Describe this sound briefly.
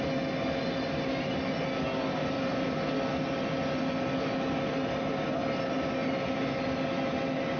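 Steady hum of running machine-shop equipment: several tones held at an even pitch over a constant noise bed, with no distinct mechanical movements.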